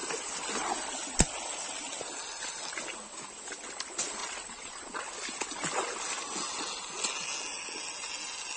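Stream water rushing and splashing around legs wading through a shallow, rocky stream. A steady high-pitched whine sits above the water, and a single sharp knock comes about a second in.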